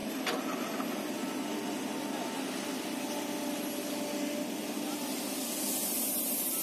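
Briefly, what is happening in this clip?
Excavator engine running steadily, with its warning alarm beeping in an even series of short tones.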